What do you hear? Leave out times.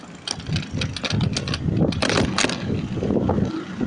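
Bicycle rolling over tiled pavement and asphalt, rattling and clattering over the bumps on a steady low rumble.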